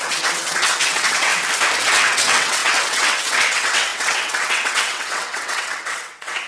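Audience applauding, loud and steady, dying away near the end.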